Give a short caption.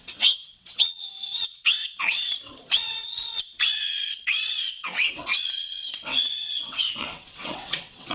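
Piglet squealing in long, high-pitched screams, one after another without pause, while it is held down for treatment.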